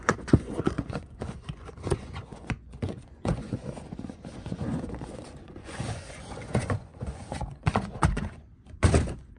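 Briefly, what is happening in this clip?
Cardboard and paper toy packaging being handled and opened: irregular rustles, scrapes and sharp knocks.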